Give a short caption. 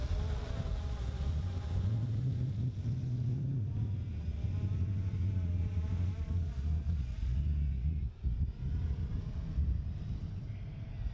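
3DR Solo quadcopter's propellers buzzing in flight, the pitch wavering up and down as the motors speed up and slow to steer.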